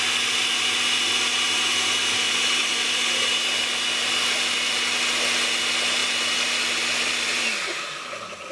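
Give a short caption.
Countertop blender with a glass jar running steadily, churning a liquid cilantro, oil and lemon mixture into a paste, its motor giving a steady hum with a thin high whine.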